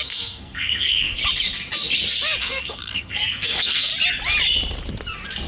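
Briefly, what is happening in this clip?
Indian ringneck parrot chattering in a near-constant run of short, high-pitched squawks and chirps, many of them quick rising and falling whistles.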